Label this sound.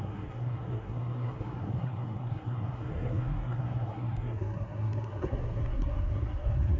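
rumble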